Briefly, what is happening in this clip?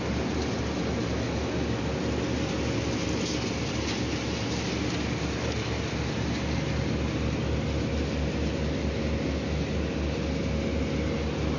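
Asphalt batching plant machinery running: a loud, steady drone with a fast low throb and a steady hum.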